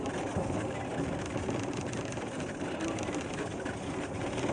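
Sherpa-kun tourist trolley train under way: a steady engine drone mixed with wheels rolling on the rails, with faint scattered clicks.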